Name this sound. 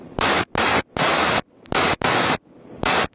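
radio static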